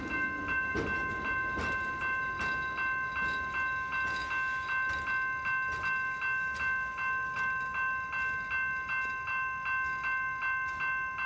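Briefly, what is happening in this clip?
Amtrak Auto Train autorack cars rolling slowly past on the rails.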